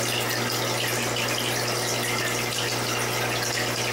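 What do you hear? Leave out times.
Saltwater aquarium's water circulation: steady trickling and dripping water over a constant low hum.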